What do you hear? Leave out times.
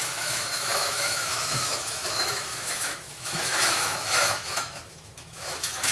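Inline skate wheels and a wheeled walker rolling and scraping across a concrete floor, a rough, gritty rolling noise with short pauses.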